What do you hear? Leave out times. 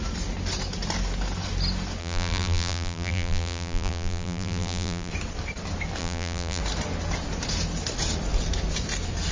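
Sheet of origami paper rustling and crinkling in the hands as it is folded and creased, with scattered soft clicks and crackles over a low steady hum.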